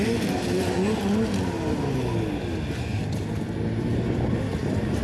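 Two-stroke snocross racing snowmobile engines revving up and down over and over, with a pitch falling away about one and a half seconds in, then a lower, steadier engine note.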